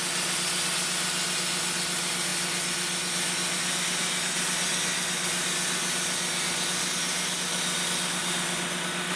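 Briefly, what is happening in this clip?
Wood-Mizer LT35 portable band sawmill's engine running steadily at an even idle.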